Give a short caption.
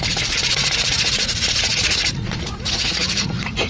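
Sandpaper rubbed by hand over a painted water pump housing, in quick strokes of hiss broken by short pauses, with a few small ticks.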